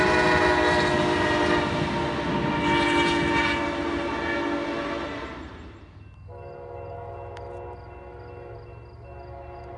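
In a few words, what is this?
train horn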